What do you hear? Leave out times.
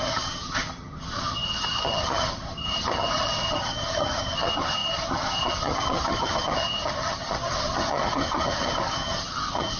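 A legged robot beeping in short high tones at two slightly different pitches, the beeps signalling its motion speed being slowed or sped up as it tracks a ball. Under the beeps, its leg servos and feet clatter and rasp unevenly as it walks.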